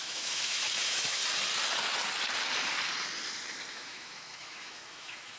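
Skis hissing and scraping over packed snow as a skijorer and dog pass close by, swelling to a peak about two seconds in and then fading.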